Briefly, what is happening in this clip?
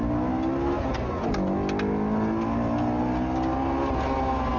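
Sports car engine launching hard, its revs climbing steeply.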